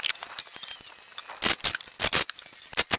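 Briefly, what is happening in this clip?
Hand work on lumber and deck boards.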